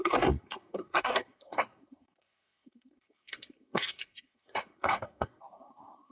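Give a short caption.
A run of sharp clicks and taps in two bursts.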